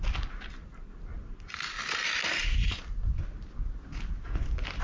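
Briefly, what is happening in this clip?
Footsteps and a sharp knock on a dirt barn floor.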